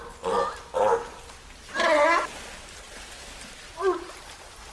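Sea lion barking: three short barks in quick succession, then a longer wavering call about two seconds in and a short bark near the end.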